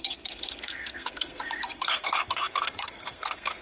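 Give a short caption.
Steel spoon beating raw eggs in a clay bowl.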